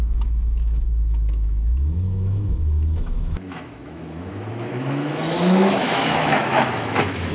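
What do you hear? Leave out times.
A 1994 Toyota Supra's straight-six engine revving and pulling away, its pitch climbing and dropping again and again as it accelerates.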